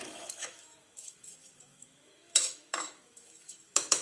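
Metal spoon stirring rice and vegetables in water inside an aluminium pressure cooker, scraping and knocking against the pot: a couple of clinks in the middle and a quick run of sharp clinks near the end.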